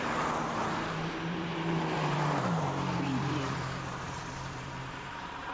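Road traffic: cars driving past one after another, their tyre noise swelling and fading. One vehicle's engine hum drops in pitch as it goes by, about halfway through.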